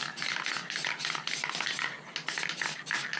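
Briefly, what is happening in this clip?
Aerosol spray paint can being shaken.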